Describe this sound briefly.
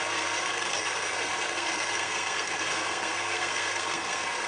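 Drill press motor and gearing running steadily, power-driving a bottoming tap into a 6 mm hole.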